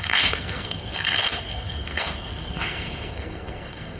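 Hook-and-loop (velcro) wrist strap of a motorcycle glove being pulled open and pressed, giving three short ripping, crackling bursts, the middle one the longest.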